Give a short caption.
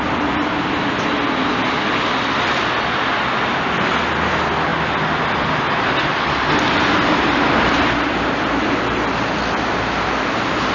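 Road traffic going by: a steady wash of tyre and engine noise, with the deeper hum of buses and trucks swelling and fading as they pass.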